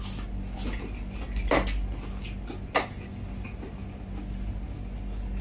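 Mouth and hand sounds of people eating food with their fingers: light chewing and scattered small ticks, with a sharp click about one and a half seconds in and a smaller one about a second later, over a steady low hum.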